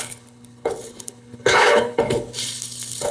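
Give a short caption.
Spatula scraping and pushing rice and corn kernels across a griddle plate in short scrapes with pauses.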